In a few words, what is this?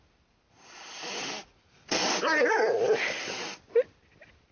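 cat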